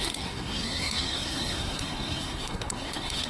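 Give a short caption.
A spinning reel is cranked in spurts to bring in a hooked pike on a bent rod.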